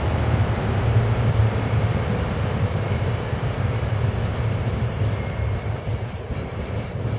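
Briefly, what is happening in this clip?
SEPTA Silverliner IV electric multiple-unit commuter train running past: a steady rumble and low hum of wheels and traction equipment.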